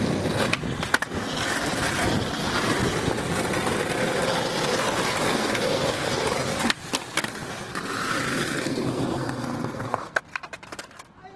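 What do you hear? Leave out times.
Skateboard wheels rolling hard over brick and concrete paving, with sharp clacks of the board popping and landing now and then. The rolling drops out suddenly a few times and starts again.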